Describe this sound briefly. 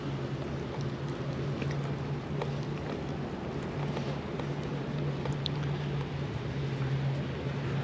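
Steady wind buffeting the microphone, with the rolling rumble of bicycle tyres on brick paving and a steady low hum.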